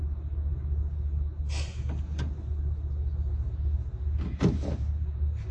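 Phone handling noise: a steady low hum, brief rustles about one and a half seconds in, and a sharp knock about four and a half seconds in.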